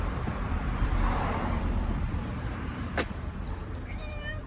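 A domestic cat meows once near the end, a short call lasting under a second, over a low steady rumble; a single sharp click comes about three seconds in.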